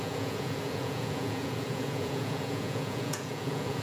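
Steady fan-like hum of a kitchen appliance, with one light metallic click about three seconds in as a wire whisk stirs thick cream in a stainless-steel saucepan.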